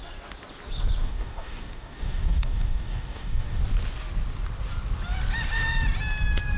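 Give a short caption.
A rooster crowing.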